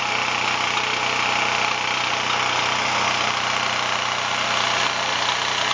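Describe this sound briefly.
DuroMax 4850 portable generator's 7 HP single-cylinder engine running steadily. It has just been key-started warm, with the choke off.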